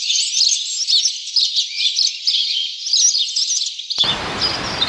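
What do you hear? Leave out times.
Many birds chirping and calling in rapid, overlapping short high notes.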